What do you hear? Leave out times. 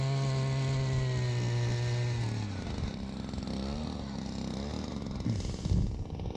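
Powered ice auger drilling through lake ice.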